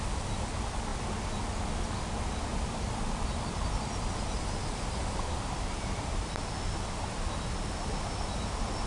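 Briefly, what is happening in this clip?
Electric motor and propeller of an FPV model aircraft, heard from the ground as a steady drone under constant hiss.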